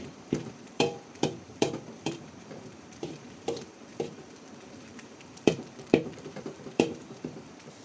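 Metal spatula scraping and knocking against a metal wok as fried rice is stirred and turned, in irregular sharp strikes over a faint frying sizzle. The strikes stop near the end.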